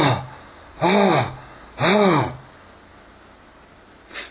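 A man's voice giving three short 'ahh' moans about a second apart, each rising and then falling in pitch, playing the voice of a chocolate bunny as a finger presses on its head. A faint tap near the end.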